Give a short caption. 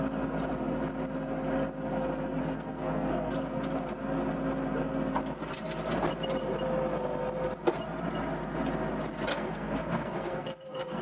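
Doosan DX55 mini excavator working, its engine and hydraulics holding two steady tones.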